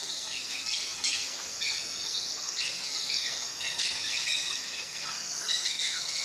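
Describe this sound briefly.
Rainforest chorus: insects trilling steadily.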